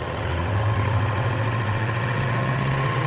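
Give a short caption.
Audi A4 B8 2.0 turbo-diesel inline-four engine running, its revs rising and falling several times.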